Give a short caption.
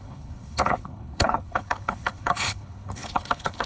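Chef's knife chopping garlic cloves on a wooden cutting board.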